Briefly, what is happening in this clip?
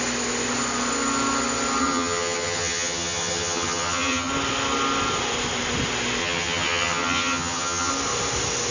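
Tormach CNC mill spindle machining an aluminium plate under a steady hiss of coolant spray.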